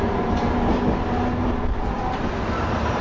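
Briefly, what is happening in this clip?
Hankai Tramway Mo 351-series tram running on street track, its nose-suspended (tsurikake) traction motors and gears whining over a steady running rumble, with clicks and rattles of the wheels on the rails.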